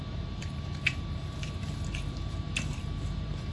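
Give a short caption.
Close-up eating sounds: scattered soft clicks and squishes of chewing and of fingers working rice on a plate, over a steady low hum.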